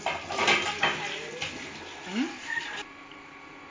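Coconut milk being poured into a rice cooker's inner pot over ketupat, with the vessel and ketupat knocking and clattering against the pot through the first second and a half, then quieter handling.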